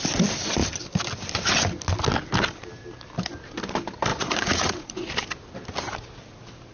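Rustling and crinkling of a phone being handled, with cloth brushing over the microphone and scattered sharp clicks and knocks, one louder knock about two seconds in; the handling noise dies away to faint room noise in the last second or so.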